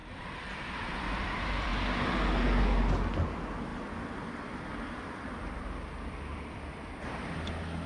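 Car passing on a street: its road and engine noise swells to a peak about two and a half seconds in and then fades. From about halfway through, a steady low engine hum as another vehicle comes towards the camera.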